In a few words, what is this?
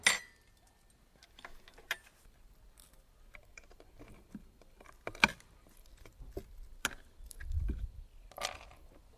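tableware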